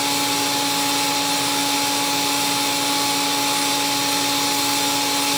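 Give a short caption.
TIG welding arc burning steadily on a carbon steel pipe root pass: an even hiss with a constant whine.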